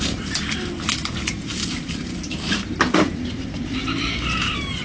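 Hands working potting soil in a pot, with scattered small clicks and rustles and one sharp knock about three seconds in.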